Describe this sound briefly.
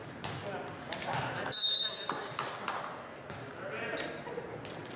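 Indoor volleyball match in a gymnasium: the ball thuds on the hardwood floor and off hands, with the voices of players and spectators echoing in the hall.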